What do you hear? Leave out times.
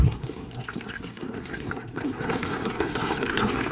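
Water draining from a 6-gallon Atwood RV water heater tank, pouring from a funnel in a steady stream and splashing into a bucket.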